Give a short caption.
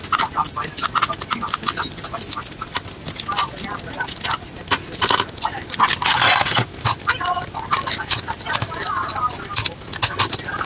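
Rolled paper tubes being woven between upright paper stakes: faint, irregular small clicks and crackles of paper.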